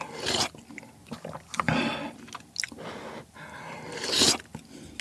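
Close-up eating sounds: sipping ramen broth from a spoon, then slurping and chewing noodles, in short noisy bursts. The loudest slurp comes about four seconds in.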